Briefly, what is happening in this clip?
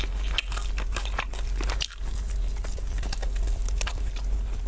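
Close-miked eating sounds: wet chewing, lip smacking and biting as food is pulled off a skewer with the mouth, a dense, irregular run of clicks over a steady low hum.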